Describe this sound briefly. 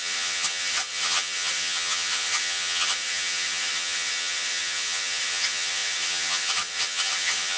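Scattered clicks and light rattles of a wiring harness and plastic panel parts being handled, over a steady background hiss.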